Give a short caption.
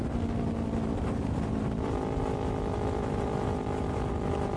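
Sport motorcycle engine running at road speed under a steady rush of wind.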